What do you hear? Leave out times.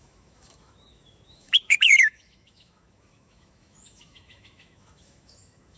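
Caged red-whiskered bulbul singing.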